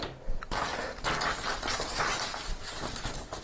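A sheet of drawing paper rustling as it is handled and laid over a foam board, in short bursts with a few light knocks.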